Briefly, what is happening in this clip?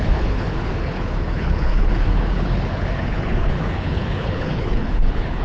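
Outdoor background noise: a steady rumble of distant road traffic and wind on the microphone, with a few brief gusts. No clear siren tone stands out.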